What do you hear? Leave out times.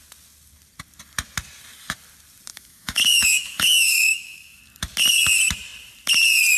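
Consumer fireworks going off: scattered small pops.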